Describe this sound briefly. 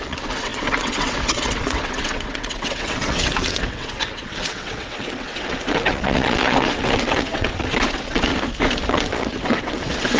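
Mountain bike riding down a rocky, gravelly trail: tyres crunching over loose stones and the bike rattling and knocking over rocks, with a steady low rumble.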